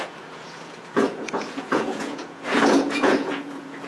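Several irregular knocks and clunks of things being handled and moved about, with a short cluster of clatter a little before the end.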